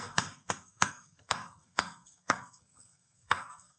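Chalk writing on a blackboard: a string of sharp, irregular taps and short scratches as the letters go down, quicker at first and thinning out towards the end.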